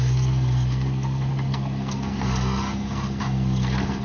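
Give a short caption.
Small crawler bulldozer's diesel engine running steadily as it pushes earth.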